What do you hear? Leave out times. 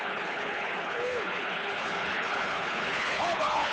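Stadium crowd noise.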